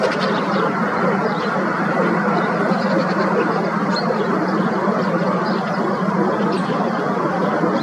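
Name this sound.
ambience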